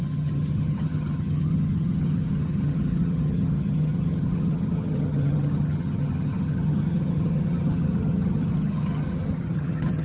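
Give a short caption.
ATV engine running steadily while the quad is ridden, its pitch rising and falling a little with the throttle.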